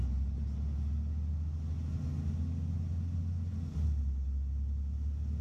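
Scania N94UB single-deck bus diesel engine pulling hard under full-throttle acceleration after a kickdown, heard from inside the passenger cabin. Its note changes about four seconds in and again near the end as the automatic gearbox shifts.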